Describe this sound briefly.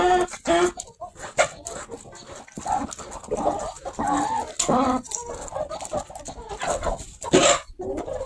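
Hens clucking and calling in a farmyard flock.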